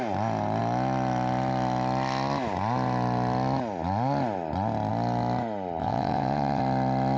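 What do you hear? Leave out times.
Stihl MS 381 two-stroke chainsaw ripping lengthwise through a meranti log at full throttle.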